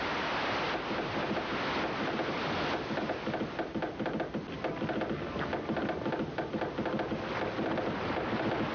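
A steady rushing roar. From about three seconds in, a rapid run of sharp irregular clicks with faint steady tones comes in over it: a telegraph key tapping out Morse.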